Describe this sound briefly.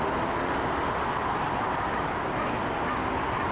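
Steady, distant city traffic hum.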